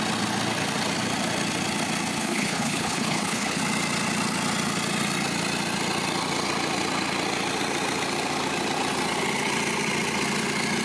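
Isuzu 4JB1 four-cylinder diesel engine idling steadily, test-run out of the vehicle.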